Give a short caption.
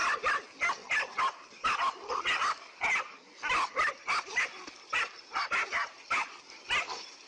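Several dogs barking rapidly as they confront a large snake, the barks overlapping with hardly a pause.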